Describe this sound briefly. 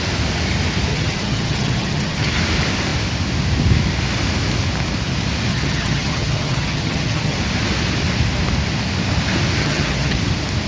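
The Lech in flood: fast, swollen brown water rushing past the bank and spilling over the river's weir, a steady rushing noise that swells briefly a couple of times.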